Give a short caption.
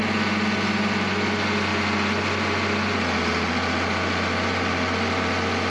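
Tractor diesel engine running steadily at a constant speed.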